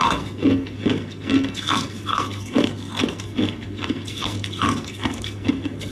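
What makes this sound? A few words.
ice chewing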